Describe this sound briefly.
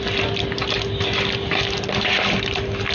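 Prawns being stirred in a thick egg-and-flour batter with a plastic spoon: wet squelching, with irregular clicks and scrapes of the spoon against the bowl.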